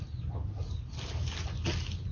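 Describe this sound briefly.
Chickens clucking in the background, with many short, high, downward-sliding peeps, over a steady low hum.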